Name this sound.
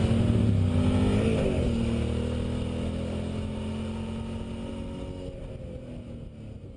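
motorcycle engine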